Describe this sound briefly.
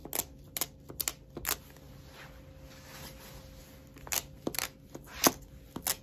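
Sharp clicking taps from a sticky dust-absorber sticker being dabbed against a glass screen protector.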